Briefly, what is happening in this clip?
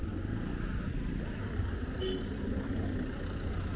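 Road traffic: engines of trucks, auto-rickshaws and motorbikes running in a steady rumble.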